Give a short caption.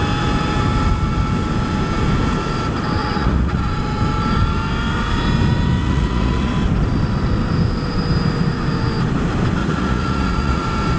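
Brammo Empulse R electric motorcycle's motor whine, its pitch rising slowly under acceleration and dropping as the throttle is eased, several times over. Heavy wind noise on the helmet microphone runs underneath.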